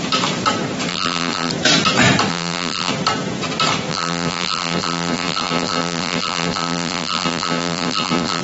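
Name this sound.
wall clock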